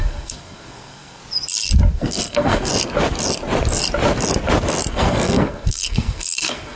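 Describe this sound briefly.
Socket ratchet clicking as it turns the puller bolts that push the inner taper roller bearing off a tractor final drive shaft.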